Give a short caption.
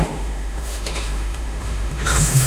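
Metal spoon knocking and scraping in a cooking pot.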